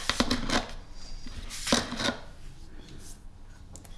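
A scoop digging into and scraping along a plastic tub of whey protein powder: a few short scrapes and rustles in the first second, another around two seconds in.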